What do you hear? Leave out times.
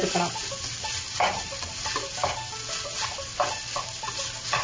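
A slotted spatula scraping and knocking against a nonstick wok as fried rice is stirred and tossed.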